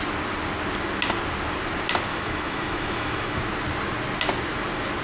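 Computer mouse clicking: three sharp single clicks, the last with a fainter one right after it, over a steady low background hiss.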